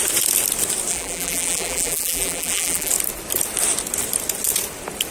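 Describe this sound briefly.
Dry twigs and fir needles crackling and rustling as a freshly picked porcino is pulled free and handled on the forest floor.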